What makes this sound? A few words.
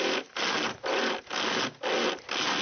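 pocket chainsaw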